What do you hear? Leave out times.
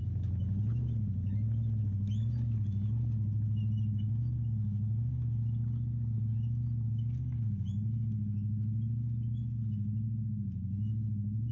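Four-wheel-drive vehicle's engine running steadily while driving a rough track, a constant low drone whose revs rise and fall slightly, with faint scattered ticks.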